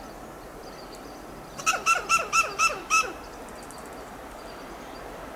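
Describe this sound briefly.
Western gray squirrel giving alarm calls.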